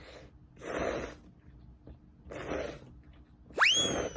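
A person slurping ramen noodles four times, each a short hissing suck of air. The last slurp is the loudest and carries a squeaky whistle that sweeps sharply up and then holds.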